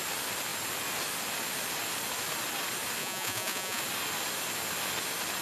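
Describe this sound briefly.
Yamaha R6 inline-four engine idling steadily.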